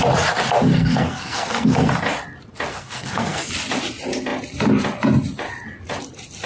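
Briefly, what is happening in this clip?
Stiff plastic brush scrubbing a refrigerator door's rubber gasket: irregular scratchy back-and-forth strokes, with a low steady hum underneath for much of it.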